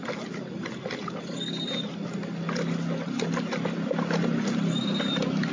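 A hand stirring chopped weed leaves in water in a paint bucket: soft, irregular splashing and rustling clicks over a low steady hum. Two short high whistles come, about one and a half seconds in and again about four and a half seconds in.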